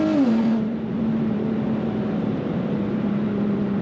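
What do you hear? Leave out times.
Nissan 370Z's 3.7-litre V6 exhaust under hard acceleration.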